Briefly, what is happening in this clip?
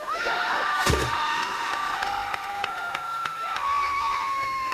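Children shouting and cheering at a pool.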